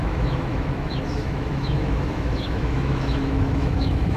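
A bird repeating a short, high, falling chirp about every three-quarters of a second, over a steady low background rumble.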